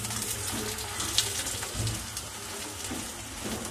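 Oil sizzling and crackling under an aloo paratha frying on a hot tawa, with a sharper pop about one and a half seconds in, over a steady low hum.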